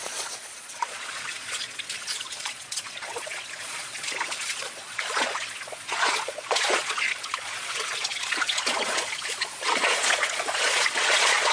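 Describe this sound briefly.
Water trickling in a small muddy ditch stream.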